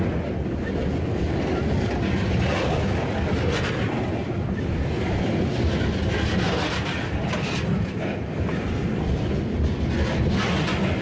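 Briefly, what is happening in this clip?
Freight train cars rolling past close by: a loud, steady rumble with repeated clacks of the wheels over the rail joints.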